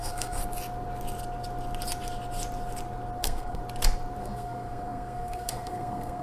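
Small kitchen knife cutting along a raw trout's backbone, the blade ticking and scraping over the rib bones in a quick irregular series of small clicks. A steady faint hum runs underneath.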